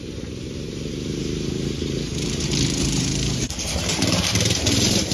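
Go-kart engine running hard as the kart approaches across gravel, growing steadily louder, with the tyres crunching and spraying loose gravel from about two seconds in.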